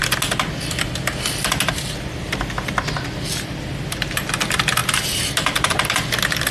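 Typing on a Mofii 666 wireless keyboard with round keycaps: quick runs of light key clicks separated by short pauses, over a steady low hum.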